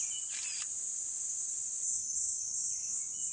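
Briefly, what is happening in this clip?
Cicadas buzzing loudly and steadily.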